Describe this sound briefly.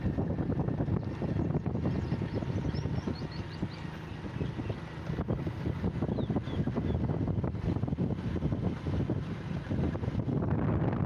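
Ride along a paved road in a moving vehicle.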